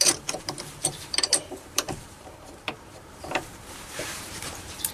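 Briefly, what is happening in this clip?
Irregular metal clicks and clinks of tools and parts on a mini lathe's toolpost as the parting tool's height is reset, because it sat a bit high of centre.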